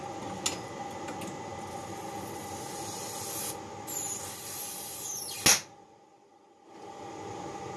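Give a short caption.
Steady hiss of a gas torch flame heating a babbitt jig on a connecting rod, over a steady hum.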